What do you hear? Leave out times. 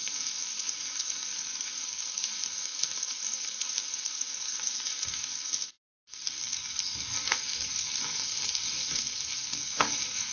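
Sliced calabresa sausage sizzling in hot oil in an aluminium frying pan.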